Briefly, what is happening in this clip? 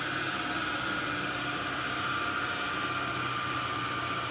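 Mercedes GLC 200d's four-cylinder diesel engine running on a chassis dynamometer, its drive wheels spinning the rollers.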